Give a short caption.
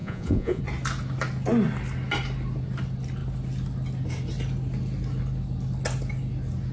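Knife and fork on ceramic dinner plates.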